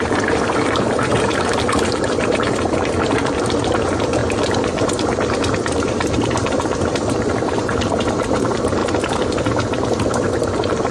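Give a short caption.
Pot of cassava-leaf soup boiling vigorously, a steady bubbling with red palm oil on its surface.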